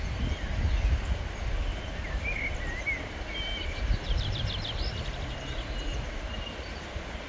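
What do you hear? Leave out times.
Small birds singing in open countryside, short chirps scattered throughout.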